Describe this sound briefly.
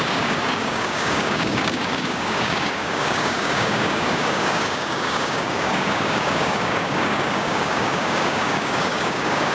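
Steady rush of wind and airflow over the onboard camera microphone of an FPV model aircraft in flight.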